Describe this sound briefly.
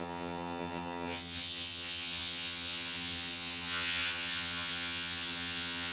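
Fish pieces sizzling in hot oil in a steel kadai.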